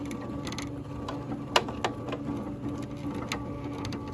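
SWF MAS-12 embroidery machine running a design trace: the cap frame is driven around the design outline with a motor hum that stops and starts again, light mechanical ticking, and two sharp clicks near the middle.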